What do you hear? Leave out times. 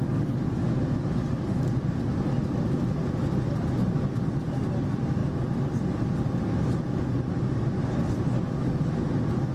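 Steady cabin noise inside an Airbus A300B4-600 in flight: the constant drone of the engines and rushing air, heaviest in the low range, with a faint steady hum above it and a few faint clicks.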